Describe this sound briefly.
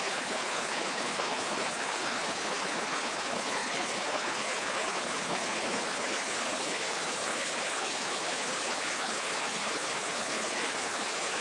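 Waterfall on the River Lyd pouring in a steady, even rush of falling water, with no change in strength.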